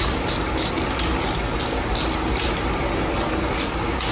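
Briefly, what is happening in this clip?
Hand ratchet clicking in short, irregular runs as an Allen-head bolt is run down to anchor a seat-belt bracket to the truck floor.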